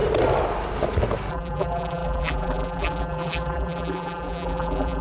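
Footsteps on artificial turf, with a few sharp clicks and rustling, three of the clicks in an even walking rhythm around the middle, over a low steady hum.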